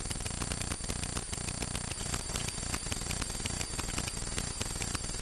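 Steady electrical buzz from a faulty hat-mounted video camera, with high whining tones and a low hum, broken by a constant irregular crackle of sharp clicks.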